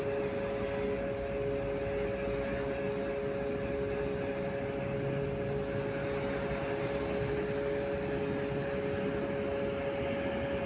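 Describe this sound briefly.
Steady background of road traffic with a constant two-note mechanical hum running through it.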